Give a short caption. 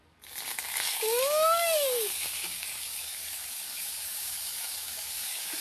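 Tilapia fillets laid into hot oil in a frying pan, sizzling.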